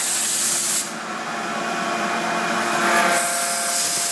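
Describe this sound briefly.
Spiral-twist lathe's electric cutter motor cutting a hollow twist into a rotating wooden spindle: a steady, loud whine with the hiss of the cutter chewing through wood.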